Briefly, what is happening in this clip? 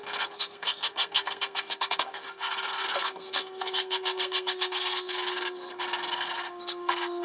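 Hand sanding of a wooden saw handle: sandpaper, partly on a shaped sanding pad, scratching over the wood in repeated back-and-forth strokes with brief pauses.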